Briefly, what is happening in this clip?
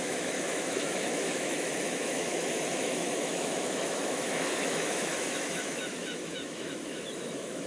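Steady rushing outdoor background noise by the water.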